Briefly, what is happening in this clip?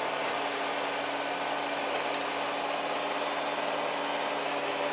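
Kubota 75-horsepower tractor's diesel engine running steadily under load while pulling a 2.4 m rotary tiller, heard from inside the cab as a constant drone with a couple of faint clicks.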